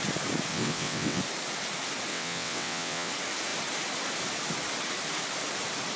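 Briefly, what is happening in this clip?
Heavy rain pouring steadily in a thunderstorm, a constant hiss.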